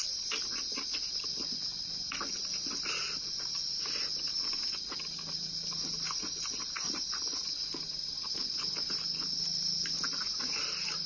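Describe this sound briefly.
Steady high chorus of night insects.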